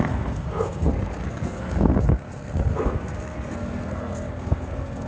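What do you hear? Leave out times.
Wind buffeting the microphone and tyre rumble while riding a bike along a road, with uneven knocks from bumps in the surface.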